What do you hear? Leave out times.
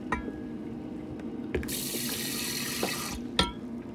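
Hot water pouring out of a stainless steel pot through a plastic colander into a steel sink, draining the first boiling water off mushrooms.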